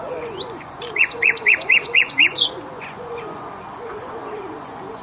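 A bird singing a quick phrase of six evenly repeated high notes, starting about a second in and lasting about a second and a half.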